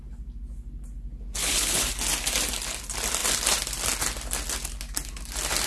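Clear plastic bread bag crinkling and rustling as it is lifted and handled, starting suddenly about one and a half seconds in.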